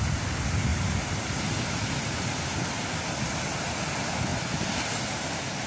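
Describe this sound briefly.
Ocean surf breaking and washing up a sandy beach in a steady wash of noise.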